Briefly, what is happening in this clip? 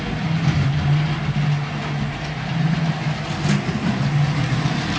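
Model railway trains running round the track: a steady electric motor hum with irregular faint clicking of the wheels over rail joints and points.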